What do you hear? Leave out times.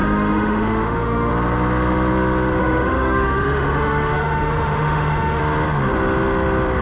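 Ducati Panigale 899's V-twin engine at track speed, revving up and down through the gears: the engine note climbs.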